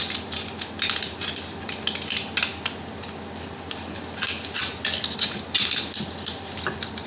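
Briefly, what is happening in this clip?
Irregular sharp snips and clicks of cutting pliers working at a small transformer's copper windings and paper insulation, some louder snaps among many light ones.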